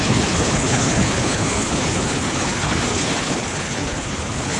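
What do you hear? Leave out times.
Sea surf breaking on a sandy beach, mixed with wind buffeting the microphone.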